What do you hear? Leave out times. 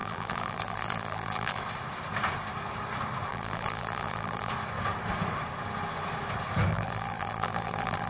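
Heavy diesel tractor running under load while driving a front-mounted rotary snowblower through a snow bank.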